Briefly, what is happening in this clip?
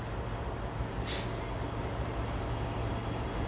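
A diesel-hauled freight train approaches with its engines running.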